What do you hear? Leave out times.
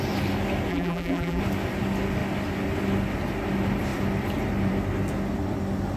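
Steady low mechanical hum with a constant drone that does not change.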